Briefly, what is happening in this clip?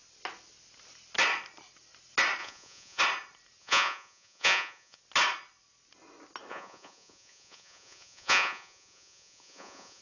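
Small sledgehammer striking hot steel held in the hardy hole of a steel anvil block, forging the shoulder of a hardy tool.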